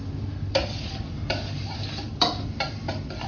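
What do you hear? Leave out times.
Wire whisk stirring a thick yogurt marinade in a stainless steel mixing bowl: a soft, wet stirring with a few scattered clinks of the whisk against the bowl.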